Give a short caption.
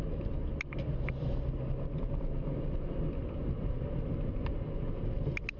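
Steady road and engine rumble of a moving car heard from inside the cabin, with a few sharp clicks.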